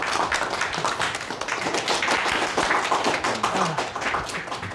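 Small audience clapping in applause, thinning out and fading near the end.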